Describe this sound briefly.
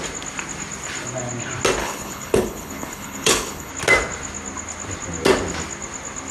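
Heavy meat cleaver chopping into a pig's head, blade striking through meat into bone.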